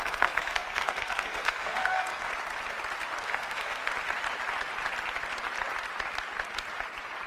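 Large auditorium audience applauding, a dense steady clapping that dies away near the end.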